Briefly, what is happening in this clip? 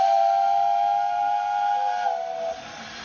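Steam whistle blowing one long blast of several notes sounding together over a steam hiss, the pitch stepping slightly lower before it stops.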